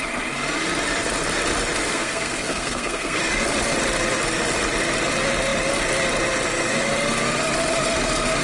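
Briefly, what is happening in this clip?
Traxxas E-Maxx electric RC monster truck's motors and gears whining, the pitch rising and falling with the throttle as it drives, heard from a camera mounted on the truck.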